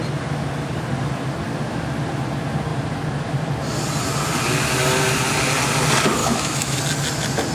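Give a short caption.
Jeweler's rotary drill running with a steady motor hum as its bit drills into a small cast silver bell.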